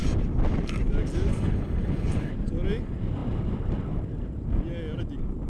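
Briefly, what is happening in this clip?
Wind buffeting an action camera's microphone: a loud, gusting low rumble that rises and falls.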